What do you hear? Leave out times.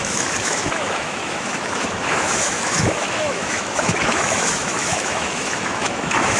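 Fast, cold spring-flood river water rushing through a rapid close to the microphone.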